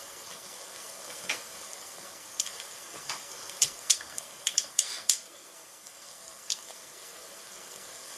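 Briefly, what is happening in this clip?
Ground meat sizzling steadily in a pot.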